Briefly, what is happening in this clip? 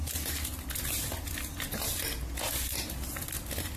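A hand tossing and mixing chopped raw onion, capsicum, chilli and grated carrot in a steel plate: quick, irregular crisp rustles with light clicks of the pieces against the steel.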